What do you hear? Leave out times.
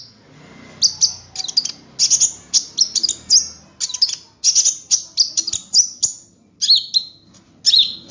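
A kolibri ninja (konin) sunbird singing loudly and without pause: fast, high chirping trills and rapid strings of notes.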